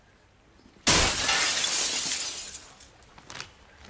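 Glass shattering: a sudden loud crash about a second in that fades away over about two seconds, followed by a few small sharp tinkles.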